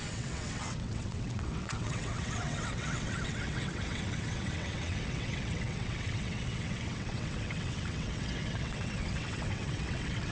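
Steady low rumble of outdoor ambience, with one sharp click about one and a half seconds in and faint chirping for a few seconds after it.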